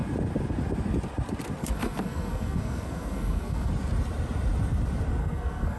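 Low, uneven rumble inside a Mercedes-Benz CL55 AMG with its sunroof open, and a few light clicks about two seconds in.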